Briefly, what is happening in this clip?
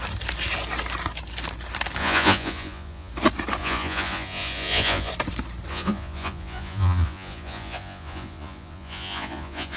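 A cardboard parcel being torn open by hand.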